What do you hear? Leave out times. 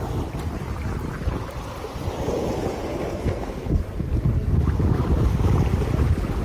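Wind buffeting the microphone over small waves washing against a rocky shoreline.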